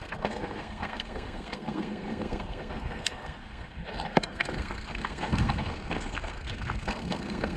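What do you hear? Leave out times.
Mountain bike ridden over rocky dirt singletrack: tyres on dirt and rock, with the bike rattling and knocking sharply over bumps and a fluctuating rumble of wind on the microphone.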